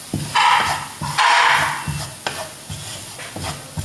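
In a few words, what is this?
stirring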